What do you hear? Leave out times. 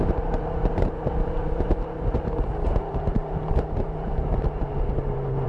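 Ford Focus RS Mk2's turbocharged 2.5-litre five-cylinder engine heard at the tailpipe of its Milltek exhaust while driving.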